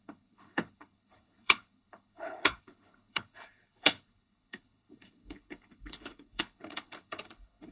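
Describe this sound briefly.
Small magnetic balls clicking against each other as hexagonal tiles built from them are set down and pushed together, with spells of rubbing and sliding over the surface.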